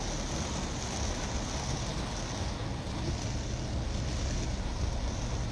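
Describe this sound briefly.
Heavy rain on a car's roof and windscreen, heard from inside the moving car, with a steady noise of tyres on the wet road.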